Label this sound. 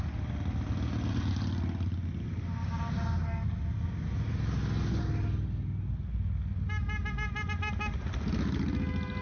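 motorcycles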